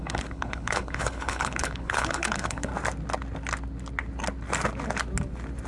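Raindrops ticking and crackling irregularly on a hard surface close to the microphone during a thunderstorm, over a faint steady low hum.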